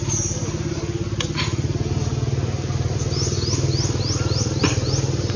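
A motor engine running steadily nearby with an even, low pulsing hum. A little past halfway, a quick run of about seven short high chirps comes over it, and a few sharp clicks sound along the way.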